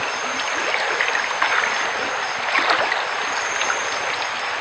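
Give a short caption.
Feet wading through a shallow stream, water sloshing irregularly around the legs over the steady flow of the stream.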